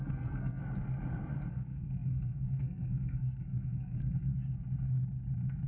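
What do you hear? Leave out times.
Wind rushing over the camera's microphone, with tyre noise on the tarmac, as a road bicycle rolls along a road: a loud, steady rumble.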